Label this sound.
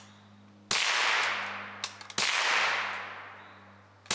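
rifle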